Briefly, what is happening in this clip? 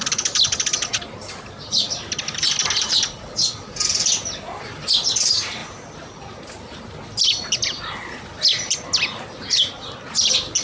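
A feeding flock of Eurasian tree sparrows chirping, with many short high chirps in irregular clusters and occasional wing flutters as birds fly in and out.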